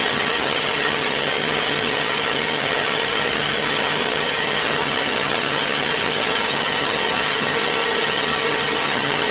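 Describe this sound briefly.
Dexter Power 1400 W wet-and-dry workshop vacuum switched on.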